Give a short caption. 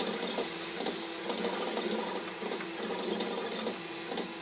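Stepper motors of a homemade 3 W blue-diode laser engraver driving the laser head in quick back-and-forth raster passes while it engraves an image. The result is a choppy, rapidly stop-start whir with a thin high whine over it.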